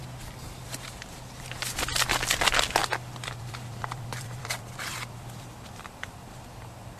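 A paper cocoa packet crinkling as it is handled, a dense run of crackles about one and a half seconds in followed by a few scattered clicks, over a faint steady low hum.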